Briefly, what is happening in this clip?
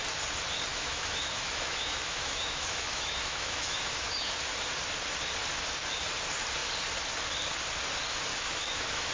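Steady rain falling, an even patter with no change in strength.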